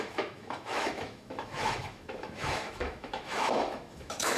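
Small cardboard trading-card boxes being torn open and handled on a tabletop: a run of short rustling, scraping swishes, the loudest one near the end.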